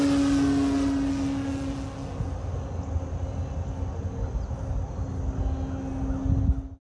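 RC glider's nose-mounted motor and propeller running steadily under power as the plane climbs away after a hand launch, its tone fading with distance. The sound cuts off abruptly about seven seconds in.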